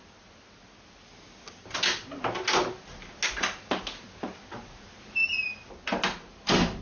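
Interior door being opened and shut: a run of handle and latch clicks and knocks starting about one and a half seconds in, a brief high squeak a little past two-thirds of the way through, and the loudest thump near the end.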